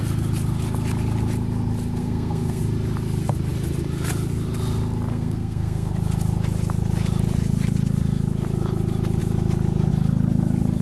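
Tuned Audi A3 engine idling steadily while it warms up after a cold start. Light scrapes of a snow brush sweeping snow off the car's glass and roof come over the idle.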